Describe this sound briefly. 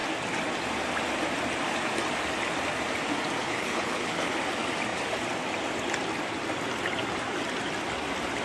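Steady flow of water from a hose splashing into a glass fish tank.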